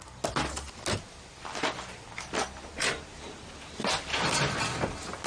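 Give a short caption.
Packing by hand: a bag and clothes being handled and put into a suitcase.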